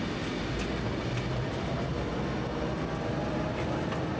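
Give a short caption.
Inside the cab of a Nohab diesel locomotive, its EMD two-stroke diesel engine running steadily under load.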